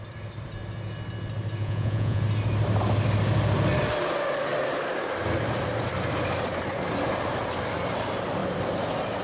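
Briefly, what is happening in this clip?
Metra commuter train of stainless-steel bilevel gallery cars passing at speed.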